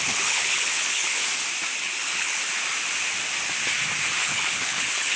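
Skis sliding over packed snow, a steady high-pitched hiss.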